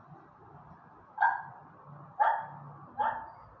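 A woman imitating hiccups: three short, sharp hiccup sounds about a second apart.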